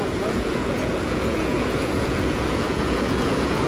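Steady rush of ocean surf breaking on a sandy beach, an even wash of noise with faint voices beneath it.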